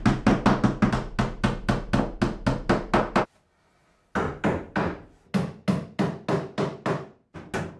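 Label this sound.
hammer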